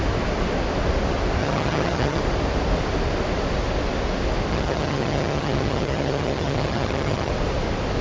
Thames Path, Reading, UK - Caversham Wier
A meditation by Caversham Weir (spaced pair of Sennheiser 8020s and SD MixPre 6).
6 September 2017, 12:30